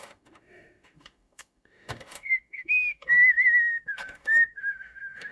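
A person whistling a short, wavering tune, starting about one and a half seconds in. It follows a few light metal clicks and clinks from stainless hose clamps being handled on a rack.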